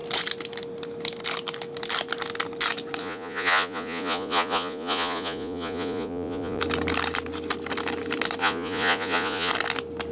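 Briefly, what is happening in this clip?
Plastic wrapper of a 2017-18 Panini Revolution basketball card pack crinkling as cards are slid and flicked out of it by hand.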